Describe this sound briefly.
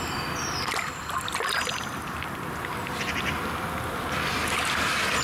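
Lake water sloshing around a carp landing net as a fish is released.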